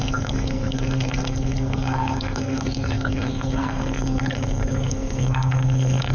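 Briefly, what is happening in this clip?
Water trickling and dripping into a small outdoor medaka pond, with many small drip-like clicks over a steady low hum.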